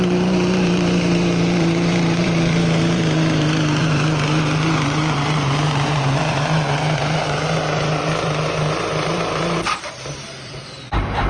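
Semi truck's diesel engine at full throttle, pulling the weight sled down the track: a loud, steady engine note that slowly falls in pitch as the sled bogs the truck down. The sound cuts off abruptly about nine and a half seconds in, and after a short quieter gap loud low engine sound returns near the end.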